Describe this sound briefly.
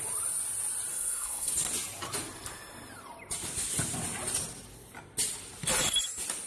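JC-450S-U automatic ultrasonic welding machine running through its box-forming cycle.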